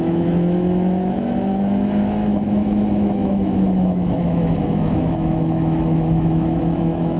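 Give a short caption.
BMW Compact Cup race car's engine at racing speed, heard from inside the cockpit. Its note climbs and falls with throttle and gear changes.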